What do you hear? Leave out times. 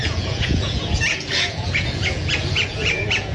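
Many caged parrots, among them Alexandrine parakeets, calling together.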